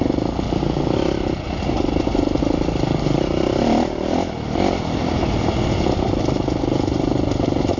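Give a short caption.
Enduro dirt bike engine running on the move, its note wavering with the throttle, with occasional knocks from the rough track.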